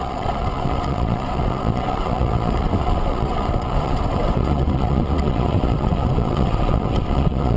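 Wind rushing over the microphone of a camera mounted on a moving road bike, mixed with the hum of the tyres rolling on tarmac: a steady rumbling noise that stops abruptly near the end.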